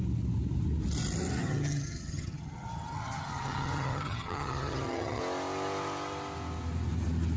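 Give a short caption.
Hot-rod pickup's exposed V8 engine rumbling loud and deep as it drives past and pulls away.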